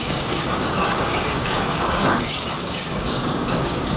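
Freight train cars rolling past, a steady rumbling noise with a dense, uneven clatter of small clicks and rattles.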